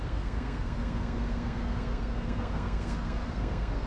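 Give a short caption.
Steady low rumble and hum of an MRT Line 3 train heard from inside the car.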